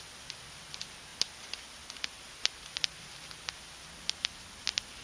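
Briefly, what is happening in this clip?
Small fire of split Douglas fir and feather sticks crackling.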